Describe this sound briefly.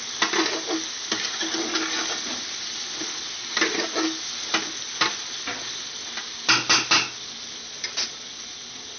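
Scotch bonnet chillies sizzling steadily in a metal pot.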